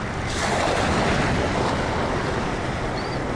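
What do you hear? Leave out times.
Small waves washing in shallow surf, with wind on the microphone.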